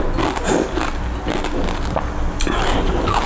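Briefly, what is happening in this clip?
A person eating spicy pork noodle soup close to a lapel microphone: chewing and biting, with many short wet clicks and smacks scattered throughout.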